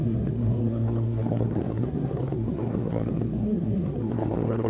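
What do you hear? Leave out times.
Lockheed Super Constellation's Wright R-3350 radial piston engines and propellers, heard from inside the cabin during the takeoff roll as a steady, loud, deep drone.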